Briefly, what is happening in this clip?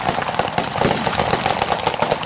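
A 'bolognese'-style ground fireworks battery going off: a dense, continuous rattle of rapid firecracker bangs like machine-gun fire.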